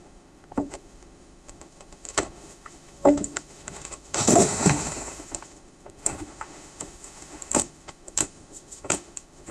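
Irregular knocks and clatters of hand demolition work on old timber and stone. The loudest clatter comes about halfway through.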